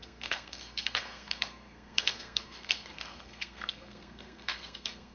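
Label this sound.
dog toenails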